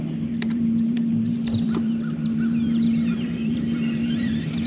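Birds singing in a dawn chorus, many overlapping short chirps and whistles, over a steady low hum, with a few sharp clicks.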